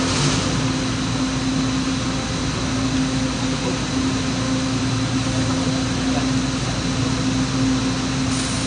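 Steady hum of a stopped LRT-2 light-rail car's onboard equipment: a low drone with one constant tone. A higher hiss comes in near the end.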